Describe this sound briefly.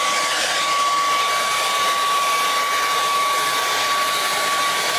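Hand-held hair dryer running with a steady high whine and rush of air.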